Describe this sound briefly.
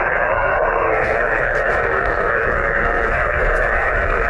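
Steady static hiss from a Yaesu FT-891 HF transceiver's speaker tuned to an empty 20-metre sideband channel: the receiver is open and listening, and no station is answering the CQ call.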